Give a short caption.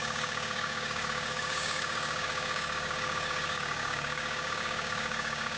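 Kubota M4900 tractor's four-cylinder diesel engine running steadily.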